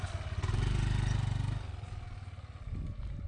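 Motor scooter engine revving up as the scooter pulls away along a rough dirt track, with one strong surge of revs about half a second in, then growing fainter as it rides off.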